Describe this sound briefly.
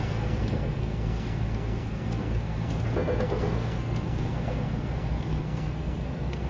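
Volvo 7000A articulated city bus heard from inside the cabin while driving: a steady diesel engine drone with tyre and road noise on a wet road.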